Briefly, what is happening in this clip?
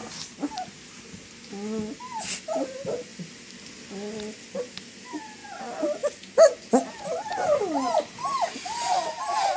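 A litter of about three-week-old German Shepherd puppies whining and whimpering, several at once in overlapping rising-and-falling cries.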